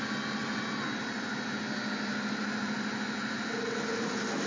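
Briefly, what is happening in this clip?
CNC bridge saw cutting a Yorkstone slab with a water-cooled circular blade.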